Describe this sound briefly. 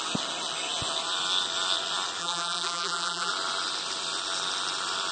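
Electric toothbrush running with a steady buzz while a capuchin monkey holds its brush head in his mouth. A few sharp clicks break in.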